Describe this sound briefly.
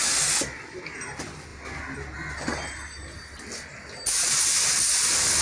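Compressed-air spray gun spraying clear coat onto a painted motorcycle fuel tank. A couple of short bursts of hiss come first.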